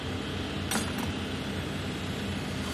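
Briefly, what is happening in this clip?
Telehandler's diesel engine idling steadily.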